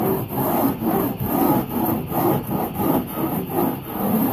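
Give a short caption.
Hand rasp scraping blue rigid foam board in quick back-and-forth strokes, shaving it down a little at a time.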